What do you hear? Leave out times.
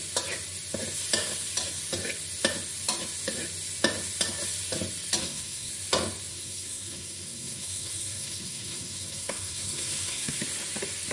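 Metal spatula scraping and knocking against an aluminium wok while shrimp and cooked rice are stir-fried, over a steady sizzle of frying.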